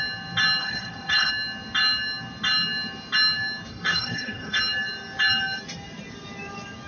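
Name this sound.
locomotive bell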